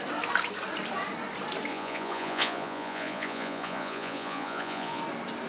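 Water sloshing and splashing in a steel bowl as cut pieces of murrel fish are rubbed and washed by hand, with a few sharp clicks, the loudest about two and a half seconds in.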